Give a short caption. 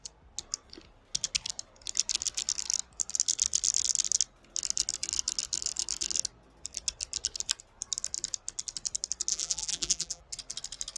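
Fast typing on a hot-swappable mechanical keyboard with bare, keycap-less Kailh Box White clicky switches: a sound test.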